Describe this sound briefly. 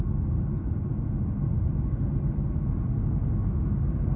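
Steady road and wind noise of a car driving at freeway speed.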